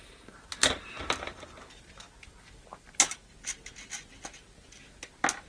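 Scattered clicks and taps from hands handling a small neon bulb and crocodile-clip leads on a bench, about four in all, the sharpest about halfway through.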